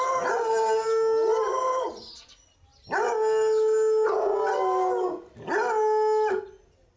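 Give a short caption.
American foxhound baying: three long, drawn-out howls of steady pitch, the last one shorter.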